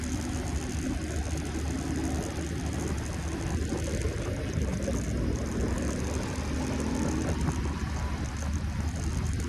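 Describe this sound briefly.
Steady wind buffeting and road noise from a Yamaha scooter ridden at about 35 km/h, heaviest in the low rumble.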